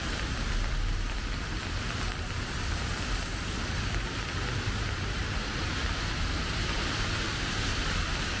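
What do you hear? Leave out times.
Steady hiss of rain over the low rumble of city traffic.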